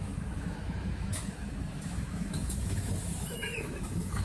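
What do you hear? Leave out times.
Interior noise of a city bus: a steady, low engine drone with a throbbing pulse.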